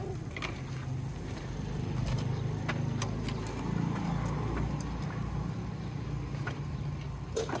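Thin wooden crate slats being broken apart by hand, giving a few sharp cracks, the loudest near the end, over a steady low rumble that swells in the middle.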